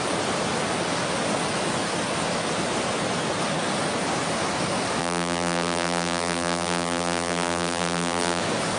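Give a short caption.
White-water river rapids rushing steadily over rocks.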